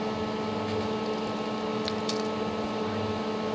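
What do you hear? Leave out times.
A steady electrical machine hum made of several constant tones.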